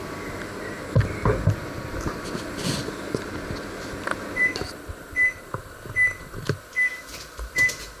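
A few knocks and bumps about a second in, then a microwave oven beeping: five short high beeps, evenly spaced a little under a second apart.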